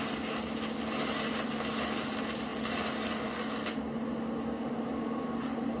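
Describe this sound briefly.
Stick (arc) welding.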